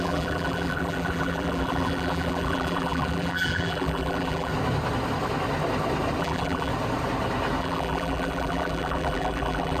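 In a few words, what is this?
truck engine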